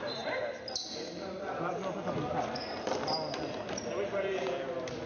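Sports shoes squeaking in several short, high squeals and feet thudding on a sports hall floor as players run, with players' voices calling in the background.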